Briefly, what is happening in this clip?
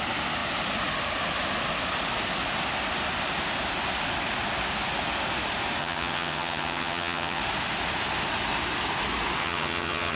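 River water pouring over a low concrete weir.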